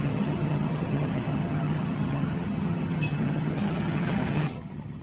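Steady roadside traffic rumble, which cuts off suddenly about four and a half seconds in.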